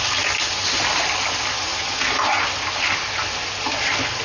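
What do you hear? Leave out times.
Crab pieces and masala paste frying in a kadai with a steady sizzle, while a spoon stirs the mix, scraping and clicking against the pan now and then.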